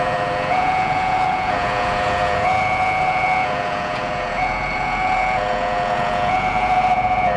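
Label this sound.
level-crossing siren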